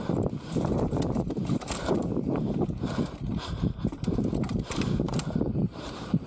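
Mountain bike riding fast down a dirt trail: a steady rumble of tyres on dirt, broken by many sharp rattles and knocks from the bike over rough ground.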